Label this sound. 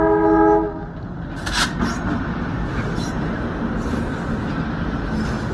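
freight train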